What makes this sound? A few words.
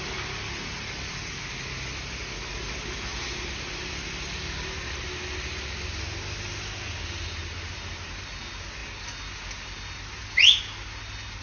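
truck engine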